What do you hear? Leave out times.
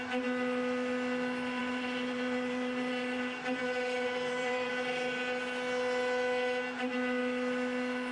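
CNC wood rotary-axis machine carving a turning wooden column: the router spindles run with a steady whine over the noise of the cut.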